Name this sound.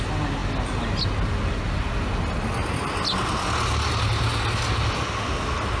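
ambient rumble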